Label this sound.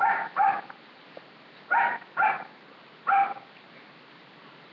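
dog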